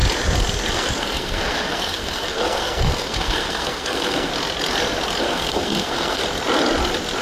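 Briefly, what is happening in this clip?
Gravel bike on the move: steady road and wind noise with irregular low thuds.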